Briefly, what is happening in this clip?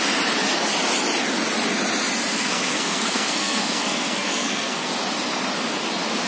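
Steady rushing hiss of heavy rain mixed with car tyres swishing past on a wet multi-lane avenue.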